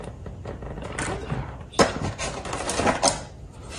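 Plastic model-train track pieces clicking and clattering as they are handled and pulled from a plastic packaging tray, with one sharp click about halfway through and a cluster of clicks near the end.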